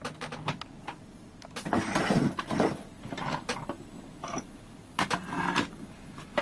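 Irregular clicks and short rustles of handling as a CRT television is connected to power and switched on. The sharpest click comes about five seconds in.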